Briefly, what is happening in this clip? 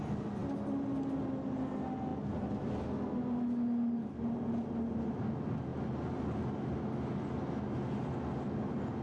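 Scania N113DRB double-decker bus's 11-litre straight-six diesel engine running as the bus drives.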